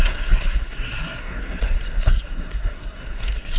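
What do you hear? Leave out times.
Mountain bike running fast down a rough dirt trail: tyres rumbling over dirt and rocks, the bike rattling and clicking, wind buffeting the helmet-mounted microphone.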